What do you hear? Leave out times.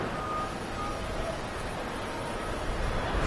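Boeing 737-800's twin CFM56 turbofan engines at takeoff thrust, a steady loud jet roar through the takeoff roll, rotation and climb-out.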